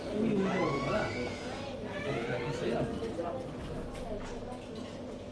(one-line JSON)
{"title": "Seraing, Belgique - Police school", "date": "2015-11-24 08:10:00", "description": "In the police school, recording of a coffee time in a cafeteria.", "latitude": "50.61", "longitude": "5.51", "altitude": "61", "timezone": "Europe/Brussels"}